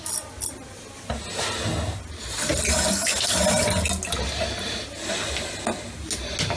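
A few light scrapes of a straight razor, then, about one and a half seconds in, a tap running into a bathroom sink, faint, as the razor is rinsed.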